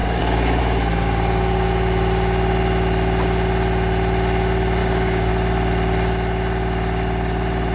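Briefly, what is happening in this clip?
Radiator-cooled engine driving a homemade vertical log splitter's hydraulics, running steadily with its note shifting slightly a few times.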